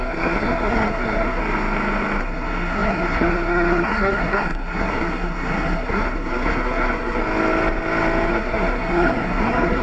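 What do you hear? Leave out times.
Triumph Daytona 675's three-cylinder engine at track speed, its pitch climbing through the revs and falling back over and over with throttle, gear changes and braking, with several sharp drops. Air rushes steadily over the microphone underneath.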